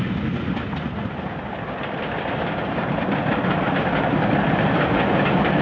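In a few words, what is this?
train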